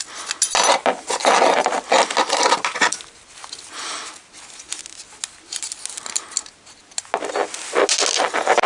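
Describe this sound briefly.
Rusty metal bracket pieces from an antique clothes iron clinking and scraping as they are worked apart by hand with pliers, in irregular bursts.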